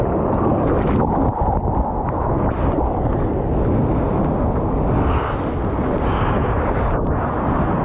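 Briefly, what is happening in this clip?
Ocean surf rushing and churning close to the microphone, a loud, steady wash of water noise with wind on the mic.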